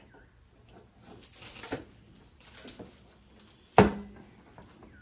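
Steel bead-breaker arm of a Harbor Freight manual tire changer being worked down against a tire's sidewall: faint scraping and shuffling, then one loud sharp metal clunk with a short ring about three and a half seconds in as the lever drops and the bead breaks loose, and a smaller knock near the end.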